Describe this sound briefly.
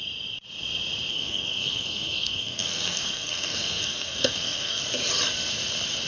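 Crickets trilling steadily.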